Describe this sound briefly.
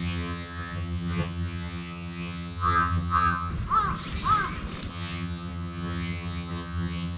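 A steady, high-pitched insect drone.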